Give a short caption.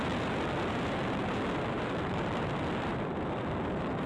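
Steady, loud rushing noise of air streaming over the onboard camera of a Fox RC glider in unpowered flight.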